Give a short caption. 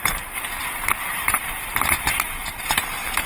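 Mountain bike rolling over a rocky dirt and gravel trail: steady crunch of the tyres on grit, broken by frequent irregular knocks and rattles as the bike jolts over rocks and bumps.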